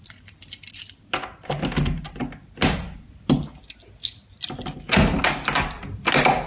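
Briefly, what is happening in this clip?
A door's rim lock rattled and clunked by hand.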